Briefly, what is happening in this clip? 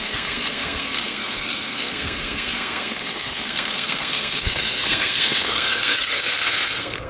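K'nex ball machine running: balls rolling and clattering through the plastic track pieces in quick bursts of clicking over a steady hiss.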